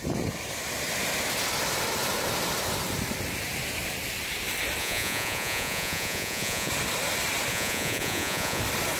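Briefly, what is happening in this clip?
Small waves breaking on a sandy beach, a steady wash of surf, with wind buffeting the microphone in low gusts.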